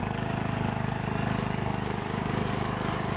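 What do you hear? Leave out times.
Yard Machines riding lawn mower engine running steadily as the mower is driven along.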